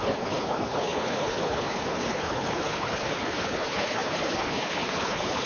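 Steady wash of surf on a sandy beach: an even, unbroken rush of water noise.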